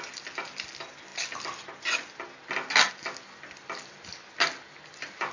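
A spatula scraping and knocking against a non-stick kadai while stirring a thick paste, in irregular strokes. There are several sharper knocks, the loudest about three seconds in and near the end.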